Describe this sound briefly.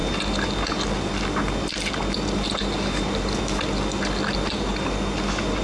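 A person chewing close to the microphone, with short wet mouth clicks and small crunches scattered through, as she eats shellfish from a chili marinade. A steady low hum runs underneath.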